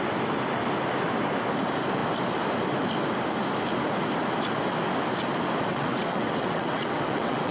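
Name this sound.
river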